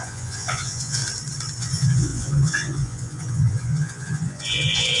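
Paratha frying in oil in a nonstick pan: a faint, steady sizzle with a few light clicks. Near the end a louder high tone comes in.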